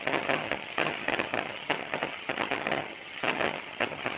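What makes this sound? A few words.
fireworks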